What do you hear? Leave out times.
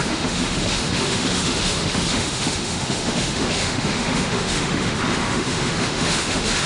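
BB304-class Krupp diesel-hydraulic shunting locomotive running along the next track, its engine rumbling and its wheels clattering over rail joints in a run of clicks.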